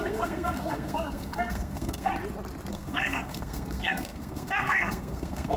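Men's voices calling out in short shouts scattered through the drill, loudest near the end, with no clear words.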